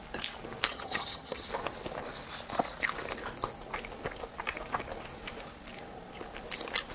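Close-miked chewing of soft sticky-rice meat zongzi: wet mouth clicks and lip smacks at an irregular pace, with a few sharper clicks near the end.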